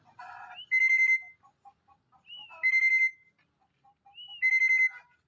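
Black-capped lory giving a loud, shrill whistled call three times, about two seconds apart; each call is a short upward hook that settles into a held steady note.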